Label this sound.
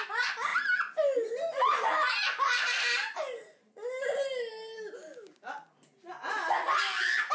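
child laughing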